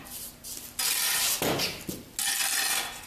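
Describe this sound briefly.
Steel brick trowel tapping on brick in several runs of quick, sharp metallic taps with short pauses between, as bricks are knocked into line against a level and a straightedge.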